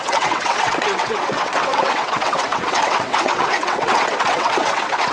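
Hooves of a tight pack of Camargue horses on a dirt track, many overlapping hoofbeats in a dense, continuous clatter.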